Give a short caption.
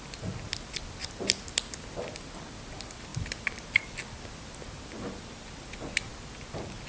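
A kitten eating soft weaning food from a dish.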